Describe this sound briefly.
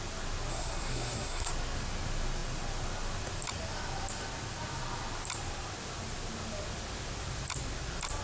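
Computer mouse clicking: about seven single, sharp clicks at irregular intervals over a low, steady hum.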